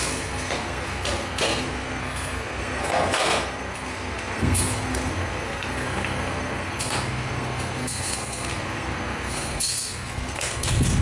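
Handling noises as a power cord and plug are handled and connected: scattered clicks and scrapes, a louder scrape about two and a half seconds in, and a few dull knocks near the end.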